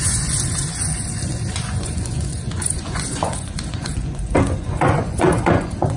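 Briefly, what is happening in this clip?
Dried red chilies sizzling in hot butter and oil in a small tempering pan, as a tadka.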